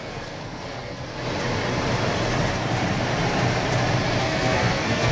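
Steady rushing of storm water, louder from about one and a half seconds in.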